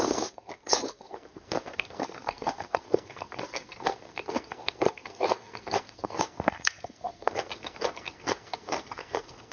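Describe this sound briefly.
Close-miked wet chewing of seafood jjajangmyeon, noodles in black bean sauce, with many small sticky mouth clicks.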